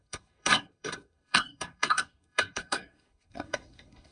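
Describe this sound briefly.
Steel trowel scraping and working wet mortar against concrete blocks.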